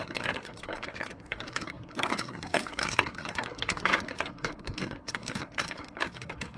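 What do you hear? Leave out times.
Steel anchor chain (3/8-inch BBB) clinking and rattling as it is hauled by hand around a windlass gypsy and piled on deck.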